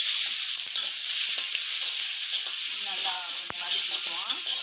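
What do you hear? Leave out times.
Sliced onion and ginger sizzling in hot oil in a metal kadai, with a steady high hiss. A metal spatula stirs them, scraping and knocking against the pan a couple of times.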